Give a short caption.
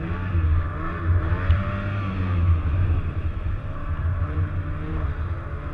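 Snowmobile engine revving up and down continually as the sled is ridden through deep powder.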